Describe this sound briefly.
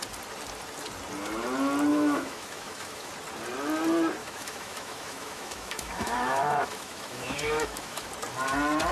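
Cows mooing over and over.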